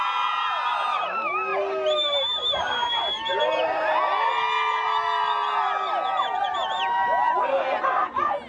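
A large crowd of marchers singing and shouting together, many voices holding long notes that overlap and rise and fall.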